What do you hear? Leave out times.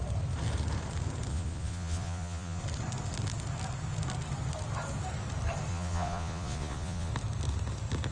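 Handheld gas torch flame running with a steady low rush, while dry shimpaku juniper foliage burns and crackles in scattered snaps.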